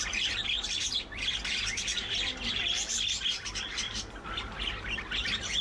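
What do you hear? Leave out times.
A colony of budgerigars chattering and chirping continuously, many birds calling over one another in a dense, busy mix of short chirps and squawks.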